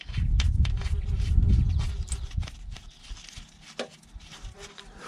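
Low rumbling noise on the microphone for about the first three seconds, then a few faint clicks as a bolt is threaded by hand into the manual transmission case.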